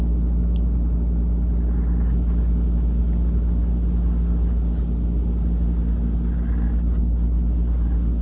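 Pencil scratching faintly on paper while drawing, over a steady low room hum; the sound cuts off abruptly just before the end.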